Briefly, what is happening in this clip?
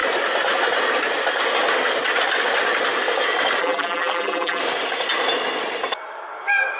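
Freight train of container wagons passing, a steady rolling rumble with frequent sharp clicks of the wheels over rail joints.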